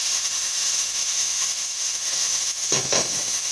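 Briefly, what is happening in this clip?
Raw rice frying in hot oil in a stainless steel pot: a steady sizzle with fine crackling as the grains start to toast.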